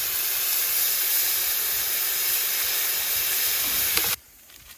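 Water poured onto a hot, greasy griddle pan, hissing and steaming hard as it hits the metal; the hiss stops abruptly near the end.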